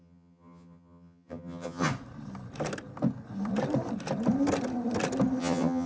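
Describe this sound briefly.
Domestic sewing machine sewing a blind hem stitch.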